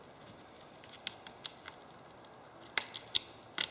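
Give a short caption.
Scattered clicks, ticks and crackles of a cracked iPad 2 digitizer glass being pried up and peeled off its aluminum frame with a plastic tool.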